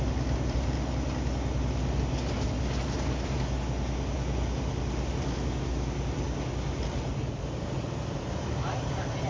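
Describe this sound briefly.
Vehicle engine droning low with road and tyre noise, heard from inside the cab while driving.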